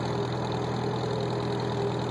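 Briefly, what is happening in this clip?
Farmall H tractor's four-cylinder engine running steadily under way, at an even pitch and loudness throughout.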